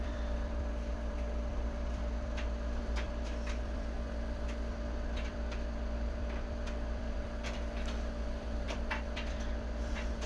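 Light fingertip taps on an iPad touchscreen, scattered faint clicks every second or so, over a steady low electrical hum.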